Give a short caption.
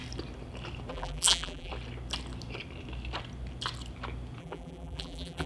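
Close-up eating sounds of a person eating Korean cold bibim-men noodles: wet chewing and mouth clicks.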